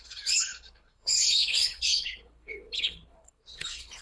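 Caged birds chirping in short, scattered bursts of high chirps, busiest in the middle, with one brief lower call about three seconds in.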